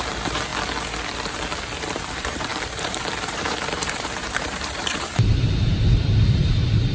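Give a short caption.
Rain pattering on a car's windows and body, heard from inside the car.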